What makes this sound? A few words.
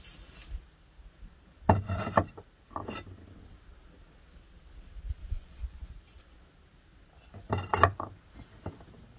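clay pot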